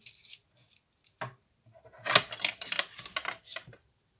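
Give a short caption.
Paper and card stock being handled on a cutting mat: rustling and light taps as pieces are picked up and laid down.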